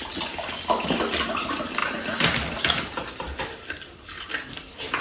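Wet, squishy eating sounds: curry-soaked rice squeezed and mixed by hand on a metal platter, and mouthfuls being eaten, with many small irregular clicks and squelches.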